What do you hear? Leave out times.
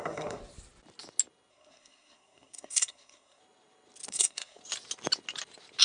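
Wooden 2x4 boards being handled and set against each other on a concrete floor.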